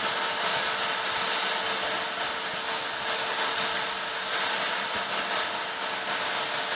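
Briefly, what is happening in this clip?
Demolition machinery running steadily: a constant engine hum with a steady tone and a broad hiss over it.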